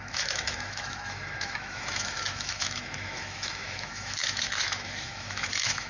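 Oven-baked msemen flatbread being torn and crumbled into small pieces by hand: crisp crackling and tearing, with two louder crunches about four and a half seconds in and near the end.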